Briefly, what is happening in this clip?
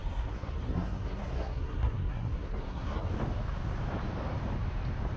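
Steady rumble of wind buffeting the microphone over the running noise of a moving vehicle.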